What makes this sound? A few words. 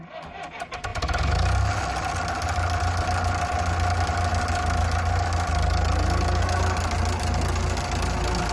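tractor engine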